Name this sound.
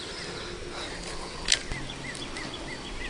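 outdoor ambience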